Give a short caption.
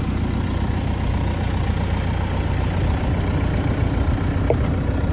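Hyundai estate car's engine idling steadily, heard from beside the car.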